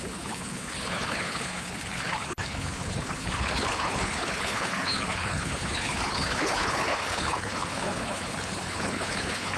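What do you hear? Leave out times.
Wind buffeting the microphone outdoors: a steady low rumble with gusts that swell and fade, and a few brief high chirps now and then.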